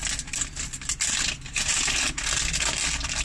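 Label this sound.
plastic bag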